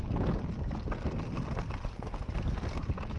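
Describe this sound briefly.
Wind buffeting the helmet- or chest-mounted GoPro's microphone as a YT Capra mountain bike rides fast down a dirt forest trail, its tyres running over soil and leaf litter. Frequent rattles and knocks come from the bike as it goes over bumps.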